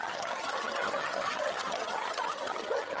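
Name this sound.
audience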